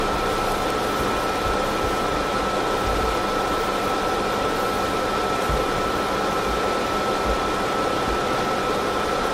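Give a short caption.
Steady background hiss with a faint, thin high tone held throughout, and a few soft low bumps; no speech.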